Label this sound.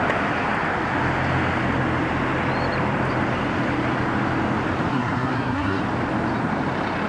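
truck engine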